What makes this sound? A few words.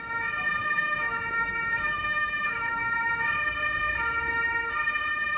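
police siren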